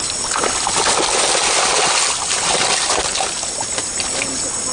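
Water splashing and sloshing in irregular bursts, heaviest between about one and three seconds in.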